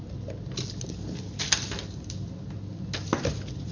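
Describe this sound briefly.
A sheet of paper rustling and crinkling as it is laid out and handled on a work mat, in a string of short scrapes and rustles, with a few sharp taps of small parts and test leads.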